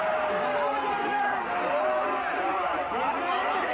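A man commentating into a microphone over a loudspeaker, with crowd noise beneath.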